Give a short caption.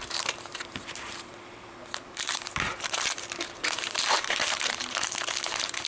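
Trading-card pack wrapper being torn open and crumpled. A few light rustles come first.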